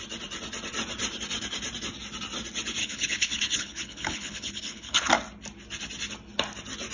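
Black wax crayon rubbed on its side across paper in quick back-and-forth strokes, a steady scratchy rubbing. A brief sharp knock stands out about five seconds in.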